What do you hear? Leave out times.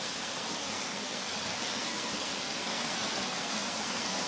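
Water pouring over a small concrete weir into a shallow channel: a steady, even rushing.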